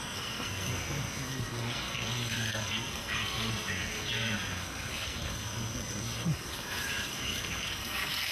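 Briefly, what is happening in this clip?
Tropical forest insects: a steady high-pitched drone.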